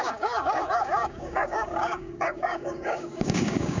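Dogs barking and yelping in quick succession, about four arching yelps a second at first, then more scattered barks. About three and a half seconds in, a louder, even noisy rush sets in.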